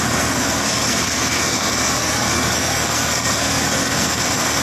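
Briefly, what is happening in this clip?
A tractor-driven Surjeet paddy thresher running steadily while it threshes rice.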